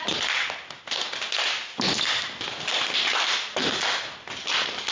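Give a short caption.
Step dancers stomping their feet and clapping in a routine: a quick, uneven string of sharp stomps and claps.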